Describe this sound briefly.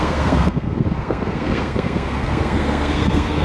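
Diesel engines of heavy tractor-trailer dump trucks pulling past one after another.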